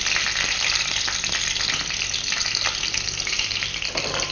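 Whole spices (bay leaf, cinnamon stick, star anise, cloves and cardamom) sizzling in hot cooking oil in an aluminium pot, a steady crackling hiss.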